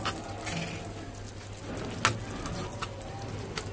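Metal spoon stirring a thick chili pickle in a frying pan: light sizzling of the oily sauce with scattered clicks and scrapes of the spoon on the pan, one louder knock a little past halfway, over a steady low hum.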